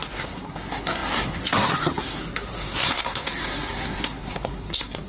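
Clear plastic wrapping crinkling and rustling as a boxed portable cassette player is handled and lifted out, a run of small irregular crackles.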